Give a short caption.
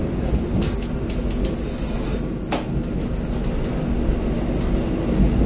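KA Pangrango passenger train's wheels running on the rails, with a steady rumble and scattered clicks.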